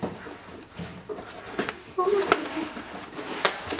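Cardboard shipping box being handled and opened: rustling of the flaps and a series of sharp knocks of cardboard against cardboard, the loudest about two and a half seconds in and again near the end.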